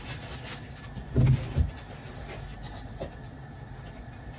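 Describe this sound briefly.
Scattered kitchen handling knocks and bumps.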